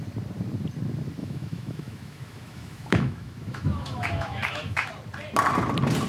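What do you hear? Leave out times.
Ten-pin bowling ball rolling down a wooden lane with a low rumble.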